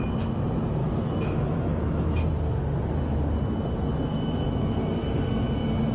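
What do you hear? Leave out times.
Heavy diesel equipment running steadily with a constant hum.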